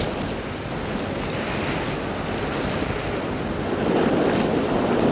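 Strong wind gusting through dense leafy bushes: a steady rushing rustle of leaves that swells louder about three and a half seconds in.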